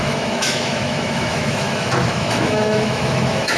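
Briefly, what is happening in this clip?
Mori Seiki MH50 horizontal machining centre running its program: a steady hum of motors and hydraulics with scattered clicks and knocks.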